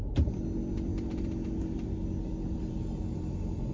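Car engine idling, a low steady rumble and hum heard inside the cabin, with one soft knock just after the start.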